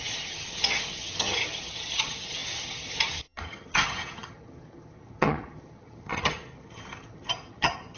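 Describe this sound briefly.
Food sizzling in oil in a frying pan, with a spell of stirring. After a cut come several light separate knocks and rustles as french fries are dropped and spread by hand into a glass baking dish.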